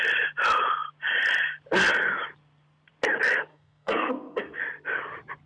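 A distressed man breathing harshly over a telephone line: four long, rasping gasps, then a run of quicker, shorter ones. A steady low hum runs underneath.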